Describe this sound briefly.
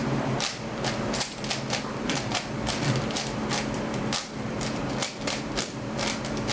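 A 3x3 Rubik's cube being turned rapidly by hand.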